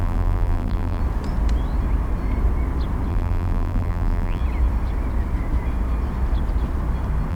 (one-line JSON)
{"title": "Station Praha - Bubny Zátory - Early Evening at the desolated station", "date": "2013-06-28 17:47:00", "description": "Station Praha - Bubny Zátory is the first stop on the Buštěhradská route from Masaryk Station. The tracks lead further to Stromovka park and Kladno and the junction to Holešovice port. the station offers a beautiful view towards the opposite Zizkov hill. The operation of the depot, workshops and shed had to lighten the depot at the Masaryk Station. Capacity of the station was up to 140 cars. In 2000 the operation of the Station was terminated and it will serve as a location for developers projects.", "latitude": "50.10", "longitude": "14.44", "altitude": "193", "timezone": "Europe/Prague"}